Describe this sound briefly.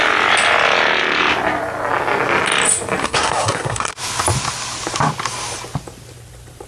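Wooden spinning top running on a hardwood floor.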